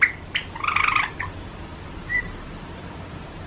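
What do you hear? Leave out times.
Cream Java sparrow calling.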